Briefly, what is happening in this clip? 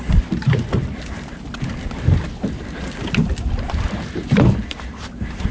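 Small fishing boat rocking on the sea, with water sloshing against the hull and irregular low knocks and thumps on board.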